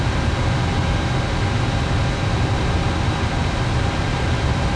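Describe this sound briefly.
Steady cockpit noise of a jet airliner with its engines running: a low rumble and hiss under a few faint, thin, steady whines.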